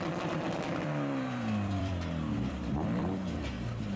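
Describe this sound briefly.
BMW E36 Compact's engine revving hard during a burnout.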